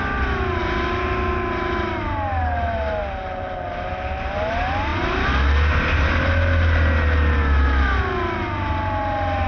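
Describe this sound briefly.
Skywalker 1680 RC plane's electric motor and propeller whining.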